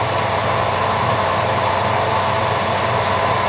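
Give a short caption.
Milling machine spindle running steadily with a constant whine while a twist drill bores into a steel part held in the vise.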